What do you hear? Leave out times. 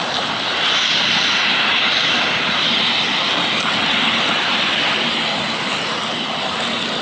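Jet engines of an Air India Express Boeing 737 moving along the runway: a steady engine noise with a high whine.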